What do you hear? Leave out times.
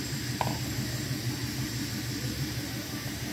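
A steady low mechanical hum.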